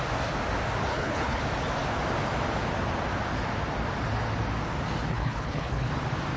20211010 RiuBesòsCarrerVilella Traffic Birds Noisy Complex
Urban Ambience Recording at Besòs River by Ronda Litoral, at the Vilella Street crossing, Barcelona, October 2021. Using a Zoom H-1 Recorder.
Traffic, Complex, Birds, Noisy